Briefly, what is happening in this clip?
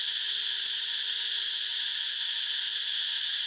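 Loud, steady chorus of insects.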